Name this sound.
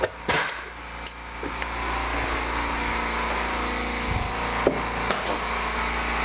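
air compressor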